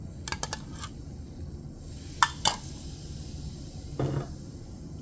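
A metal spoon clicking and tapping against a small bottle cap: a few light clicks about half a second in, two sharper clicks about two and a half seconds in, then a short dull scrape near the end.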